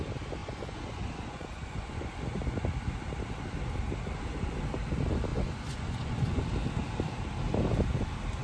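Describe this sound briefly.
Steady rumble and hiss inside a moving car's cabin, with the ventilation fan running.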